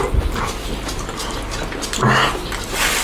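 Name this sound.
dog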